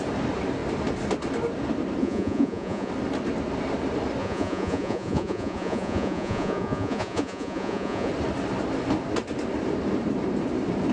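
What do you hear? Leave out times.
Diesel locomotive running along the line, heard from the side of the cab: a steady dense rumble of engine and running gear, with wheels clicking irregularly over rail joints.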